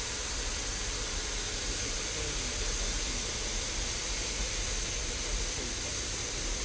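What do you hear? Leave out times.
Steam locomotive venting steam with a steady hiss, with a low rumble underneath.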